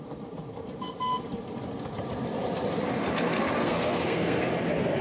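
Ride-on miniature railway train approaching and passing close by, its wheels rumbling and clattering on the rails, growing steadily louder. A short high beep sounds about a second in.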